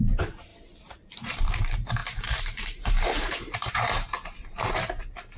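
Shiny foil wrapper of a trading-card pack crinkling and tearing as it is ripped open by hand, in a run of short rustles starting about one and a half seconds in. A single knock comes shortly before.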